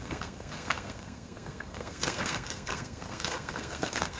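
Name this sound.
paper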